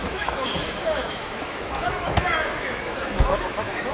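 Boxing gloves landing on a fighter at close range in the corner: scattered punch thuds, with a sharp smack about two and a half seconds in and the loudest, a deep thud, about a second later. Voices from the crowd and corners shout under it.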